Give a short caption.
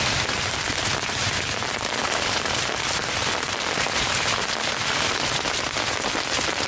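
Steady rain falling on a plastic-sheet shelter roof, an even hiss of drops hitting the taut plastic.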